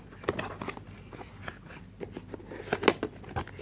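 Paperboard perfume box being opened by hand: faint scattered clicks and scrapes of the flap and inner insert, with a few sharper ticks about three seconds in.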